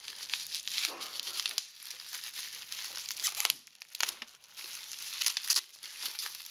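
Plastic bubble wrap crinkling and crackling as hands handle it and pull it off a wrapped bottle, in uneven bursts with the loudest crackles a little past the middle.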